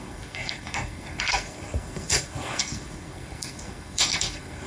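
A few faint, widely spaced clicks from a battery lead's ring terminal being fitted by hand onto a terminal stud of a battery cut-off switch.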